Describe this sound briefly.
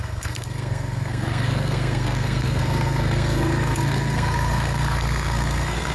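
Suzuki GS150 motorcycle's single-cylinder engine running steadily as a low hum, its speed shifting a few times.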